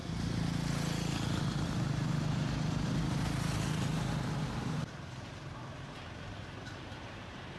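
A motorbike's engine running as it passes close by, swelling and then stopping abruptly about four and a half seconds in, leaving quieter street noise.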